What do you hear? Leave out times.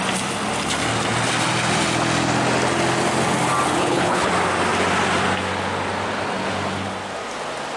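Steady rain on wet pavement, with a Norfolk Southern diesel locomotive's engine running low as it rolls by and cars passing on the wet street.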